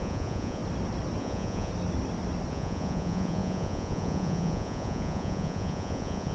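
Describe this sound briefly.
Insects trilling steadily, a constant high-pitched tone that never breaks, over a low hiss.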